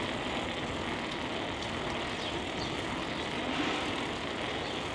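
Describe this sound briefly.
Steady rushing noise of riding a bicycle, wind and road noise on the microphone, with a few short knocks.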